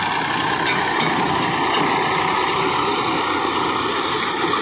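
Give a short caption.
Massey Ferguson 241's three-cylinder diesel tractor engine running under load as it pulls a mini round baler picking up straw, with the baler's working mechanism adding a steady whine.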